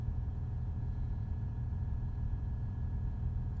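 Caterpillar 980M wheel loader's diesel engine idling steadily, heard from inside the cab: a constant low hum with a few steady higher tones over it.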